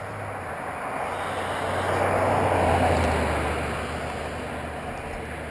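A car driving past: tyre and engine noise swelling to a peak about three seconds in, then fading, its low hum dropping in pitch as it passes.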